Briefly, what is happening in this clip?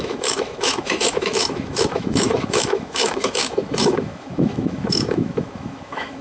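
Plastic cable tie being pulled tight.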